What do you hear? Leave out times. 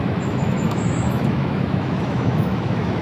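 Steady rushing of the fast, flooded Merced River, an even roar without a break.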